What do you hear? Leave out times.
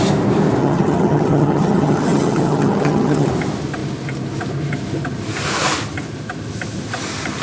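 Car cabin noise while driving.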